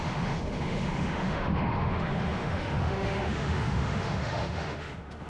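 Loud, steady rumble of hard skate wheels rolling fast over asphalt, mixed with wind noise on the microphone; it eases off somewhat near the end.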